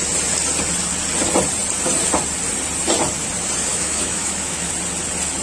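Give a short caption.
Steel ladle stirring chunks of potato and capsicum in a kadhai, with a few scattered clinks and scrapes of metal against the pan over a steady background hiss.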